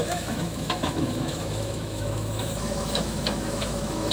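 JCB 3DX backhoe loader digging rocky soil: the bucket scrapes through earth and stones, which click and knock several times over the steady running of a diesel engine.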